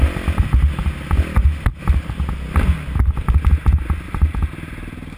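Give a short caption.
Motocross bike engine heard from the rider's helmet, revving up and down as it is ridden around a dirt track, with frequent sharp knocks and clatter from the bumps.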